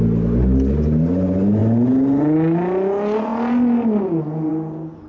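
Nissan GT-R's twin-turbo V6 accelerating hard away, its revs climbing steadily for about three and a half seconds, then dropping as it lifts off and fading as the car draws away.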